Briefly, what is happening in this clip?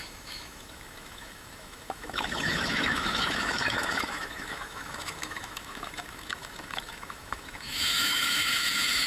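Scuba diver breathing through a regulator underwater.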